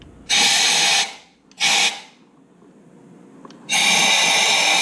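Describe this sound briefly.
Handheld air blower blowing dust out of a motorcycle's spark plug wells before the plugs come out. It goes in four blasts.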